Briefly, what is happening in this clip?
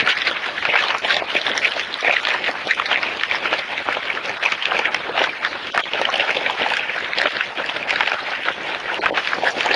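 Wild boars rooting and walking through dry leaf litter: a dense, continuous crackling rustle of leaves.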